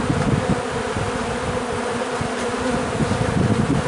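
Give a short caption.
Swarm of honey bees buzzing steadily in a continuous hum, with a few light knocks.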